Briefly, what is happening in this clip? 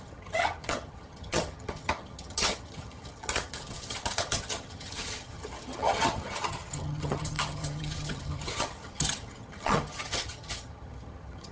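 Handling trading-card packs and cards: a string of light taps and clicks as cards and boxes are set down.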